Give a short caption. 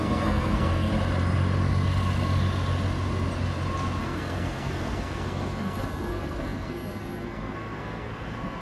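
Electric low-floor city tram running past on street track, with a steady whine from its drive over the rumble of wheels on rail.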